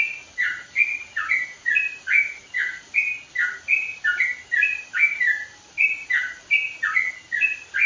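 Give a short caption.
Yellow-vented bulbul (trucukan) singing.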